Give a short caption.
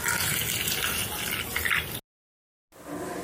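Cold water poured from a plastic jug into a glass bowl of rolled oats: a faint splashing trickle with small crackles as the flakes soak.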